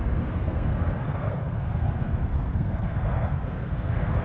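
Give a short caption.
Twin CFM56 jet engines of a Boeing 737 at takeoff thrust during the takeoff roll.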